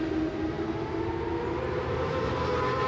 Brands Hatch GP Circuit, West Kingsdown, Longfield, UK - WSB 1998 ... Supersports 600 ... FP 3 ...
WSB 1998 ... Supersports 600 ... FP3 ... one point stereo to minidisk ... correct day ... optional time ...